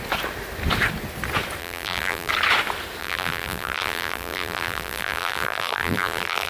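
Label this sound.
footsteps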